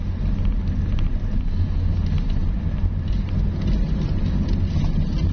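Sedan driving on a dirt road, heard from inside the car: a steady low rumble of tyres and engine, with scattered light knocks from the rough surface.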